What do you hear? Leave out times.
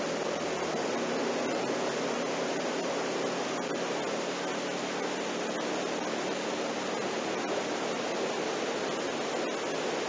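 Honda NC700 motorcycle's 670 cc parallel-twin engine running at expressway speed under a loud, steady rush of wind and road noise. The engine note drifts up and down with speed changes.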